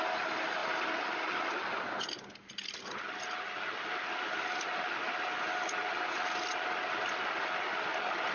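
Small 1615 lathe running, its motor and gearing giving a steady hum with a constant whine. The sound drops away briefly about two seconds in, then the lathe runs on steadily.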